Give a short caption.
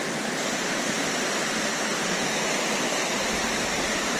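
Waterfall rushing steadily, close by: an even, unbroken wash of falling water.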